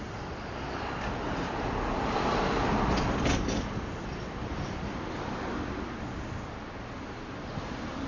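A road vehicle passing by: traffic noise that swells to a peak about two and a half to three and a half seconds in, then fades away.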